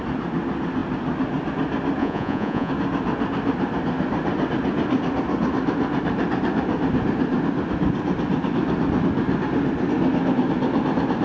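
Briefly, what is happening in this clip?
Steam locomotive hauling a passenger train approaching along the line.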